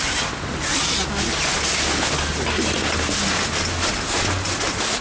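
Folding camp cots being carried and set down on a tent floor: fabric rustling and light knocks of the cot frames, heard as many short scuffs and taps.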